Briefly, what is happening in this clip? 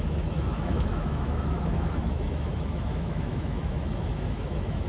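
Steady road noise inside a moving car on a highway: a low, even rumble of tyres and engine, starting abruptly.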